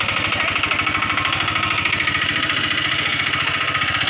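A small engine running steadily nearby, with a fast, even chugging.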